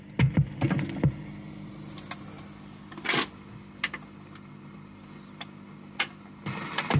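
Autochanger mechanism of a 1960s Ultra model 6018 record player cycling to the next 7-inch single: a series of irregular mechanical clicks and clunks as the record drops onto the platter and the tonearm swings back onto it, over a faint steady hum.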